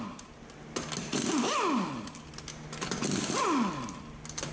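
Impact wrench spinning lug nuts off a car's rear wheel in short bursts: two full bursts about two seconds apart, with the tail of one at the start and another beginning at the end. Each is a rattling whir that rises in pitch and then winds down.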